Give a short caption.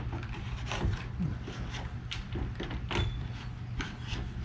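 Spline roller pressing rubber spline into an aluminium screen-frame channel, giving irregular clicks and rattles from the frame, over a steady low rumble.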